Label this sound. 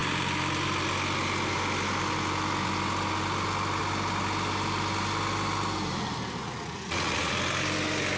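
tractor engine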